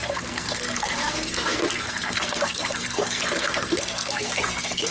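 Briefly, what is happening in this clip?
Water pouring steadily from the outlet pipe of a DIY oyster-shell filter, splashing into a koi pond.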